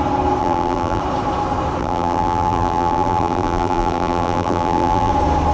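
Two-post car lift's electric hydraulic pump motor running steadily, a constant whine over a low hum, with the car up on the lift.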